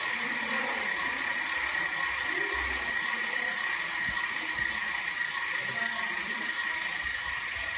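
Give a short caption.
Shimano Dura-Ace 9000 C50 rear wheel's freehub ratchet clicking as the wheel spins freely. The clicks come so fast and evenly that they run together into a steady buzz.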